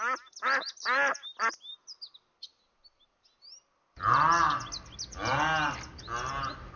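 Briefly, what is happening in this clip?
A string of separate animal calls with short gaps between them.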